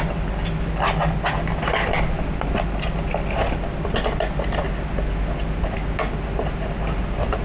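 Kitten's paws and claws scrabbling and tapping on a cardboard carton and a thin wooden toy house: scattered clicks and scratchy rustles, busiest and loudest about one and a half to two and a half seconds in.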